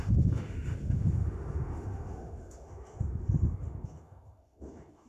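Irregular low puffs of air buffeting the phone's microphone, bunched at the start and again about halfway through, then dying away.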